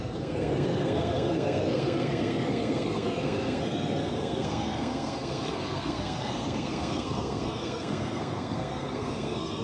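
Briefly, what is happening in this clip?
Handheld gas blowtorch burning with a steady rushing hiss as its flame browns flatbreads on a steel tray.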